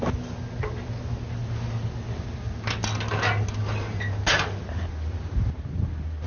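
Wrought-iron church gates being shut and fastened by hand: scattered metallic clinks and rattles, with one sharp clank a little past halfway.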